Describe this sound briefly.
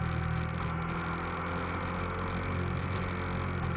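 Motorcycle engine heard from the bike's own onboard camera, its note rising and falling again and again as the throttle opens and closes through the bends, over a steady rush of wind noise.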